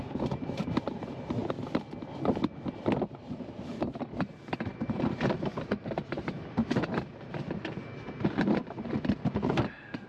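Handling noise as a camera is moved down: irregular knocks, clicks and rustling.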